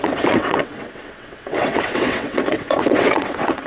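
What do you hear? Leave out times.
Fingers working at the plastic clip that holds the windscreen washer pump's wire on the plastic reservoir, trying to free it: irregular small clicks, scrapes and rustles.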